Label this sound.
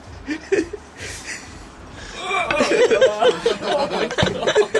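spoon, laughter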